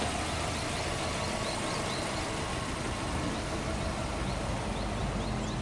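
Subaru Impreza WRX STi Version V's turbocharged flat-four boxer engine idling steadily. A single sharp click comes near the end.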